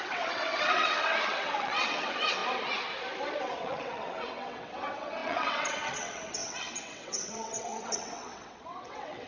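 Sounds of a basketball game in an echoing gym: unclear voices of spectators and players throughout, and from about halfway in a run of short, high sneaker squeaks on the hardwood floor.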